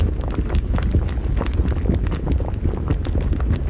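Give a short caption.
Fire burning: a steady low rumble with frequent short crackles scattered through it.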